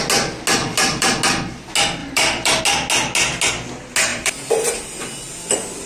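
Hand hammer striking a steel chisel against a brick wall, chipping out a recess to set an electrical joint box. The blows are quick and even, about three to four a second, each with a short metallic ring, then they pause about four and a half seconds in and one more blow comes near the end.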